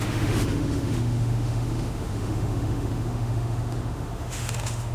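A low, steady droning hum with a few overtones above it, swelling up just after the start and holding until near the end, with brief hissing swishes near the start and again near the end.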